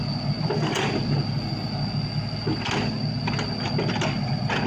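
Sany SY55C mini excavator's diesel engine running steadily, with a steady high whine over it, while it digs. Sharp knocks from the working machine come about four times.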